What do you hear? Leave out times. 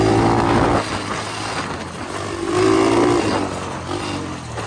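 Syx Moto 125cc pit bike's single-cylinder four-stroke engine being ridden, its pitch rising and falling with the throttle.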